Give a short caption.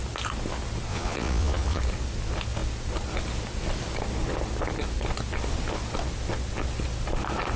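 Bites and chewing of a cookie pie: crisp crunches of the cookie crust breaking between the teeth, and softer moist chewing of the filling. The crunches come irregularly all the way through.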